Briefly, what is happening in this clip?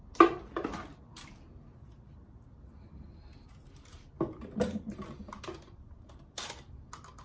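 Scattered small clicks and knocks of hands handling tools and small parts while wiring an electrical control panel.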